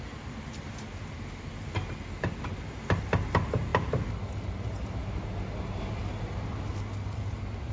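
Steady low rumble of background road traffic at a street-side food stall, with scattered light clinks and knocks bunched about two to four seconds in.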